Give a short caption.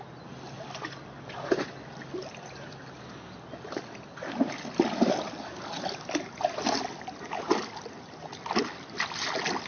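A dog wading in shallow river water.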